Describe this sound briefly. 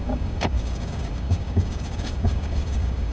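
Small paint roller rolling paint over MDF and wooden strips: a soft, steady rubbing, broken by a few sharp knocks on the workbench.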